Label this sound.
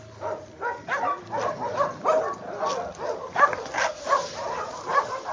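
dog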